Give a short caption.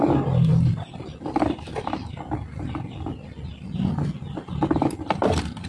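Pliers working a twisted binding wire tight.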